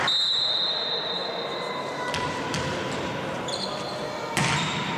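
Volleyball bouncing on a sports-hall floor as a player readies to serve, with a sharp hit about four and a half seconds in. A long, high, steady tone sounds for about two seconds near the start.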